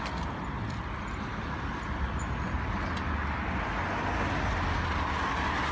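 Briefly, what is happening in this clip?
Road traffic on a multi-lane city street: a steady rumble of cars and trucks driving past, swelling as vehicles pass.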